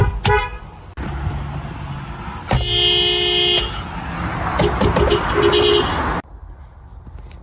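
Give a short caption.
Car horns of several Japanese cars, among them a Lexus, sounded one after another from the driver's seat inside the cabin. Most are short taps and double taps.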